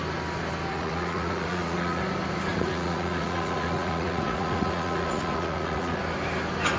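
Boat travel lift's engine running steadily with a whine on top as it lowers a sailboat in slings onto its cradle stands. A single short knock sounds near the end.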